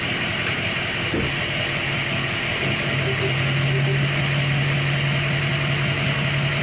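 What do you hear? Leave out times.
Tow truck engine idling steadily.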